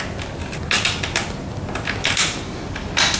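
Hands working at an electric mountain bike's frame-integrated battery and its lock, trying to get the battery out: about six irregular clicks and knocks.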